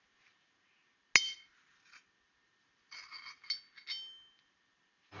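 Steel clinking: one sharp clink of a steel bushing against a square steel tube, then a few lighter clinks and knocks as it is handled. Near the end a drill press's steady running hum comes in.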